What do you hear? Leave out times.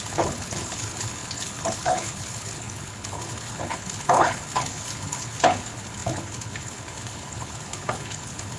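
Sliced garlic sizzling steadily in hot olive oil in a frying pan, with the spatula clicking and scraping against the pan as it is stirred.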